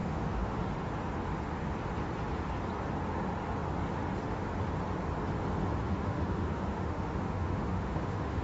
In the backyard on an early spring morning. The cold lush wind and the sound of seagulls.
soundmap international:
social ambiences, topographic field recordings
South East England, England, United Kingdom